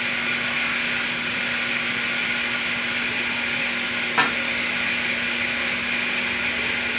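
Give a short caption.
Banana heart and other sisig ingredients sizzling steadily in an aluminium wok.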